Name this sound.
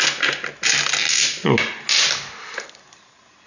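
stones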